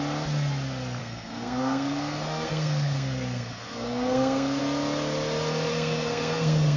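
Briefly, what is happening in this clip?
Mercedes-Benz SLK 200's four-cylinder engine revved repeatedly with the car standing still, heard through AMG quad-outlet exhaust pipes. The note rises and falls over about seven revs.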